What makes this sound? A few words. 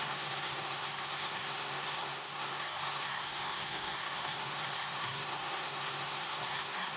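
chainsaw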